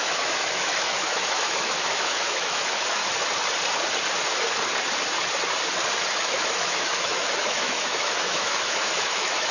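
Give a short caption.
Valley stream running steadily: an even, unbroken rush of flowing water.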